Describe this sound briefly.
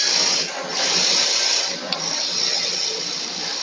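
Industrial three-needle sewing machine running as it stitches a non-woven dust bag.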